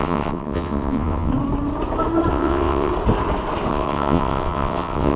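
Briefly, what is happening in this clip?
Electric bike's 1000-watt motor whining under throttle over a heavy low rumble and scattered knocks from riding rough ground.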